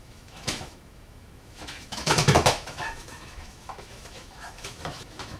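Cardboard shipping box being opened by hand: a sharp click about half a second in, then a quick run of crackles and rips about two seconds in as the taped flaps are pulled apart.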